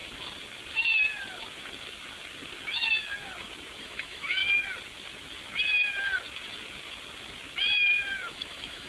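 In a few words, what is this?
cat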